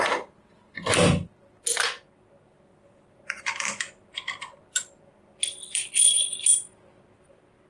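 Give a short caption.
Steel parts of an antique hand-cranked hammer drill being handled and fitted into its cast aluminium housing: a string of separate metal clinks, clicks and short scrapes with silences between, a few ringing briefly.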